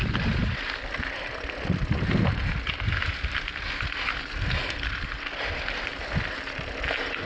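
Wind rumbling on the microphone of a moving bicycle, gusting hardest in the first second and again about two seconds in. Light scattered ticks and rattles come from the bike rolling over cracked asphalt.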